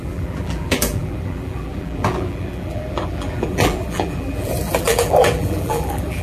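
Spatula scraping and tapping against a small nonstick saucepan as a pancake is loosened and turned: scattered sharp clicks and knocks, several close together about five seconds in.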